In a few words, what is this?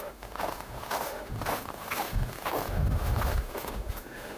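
footsteps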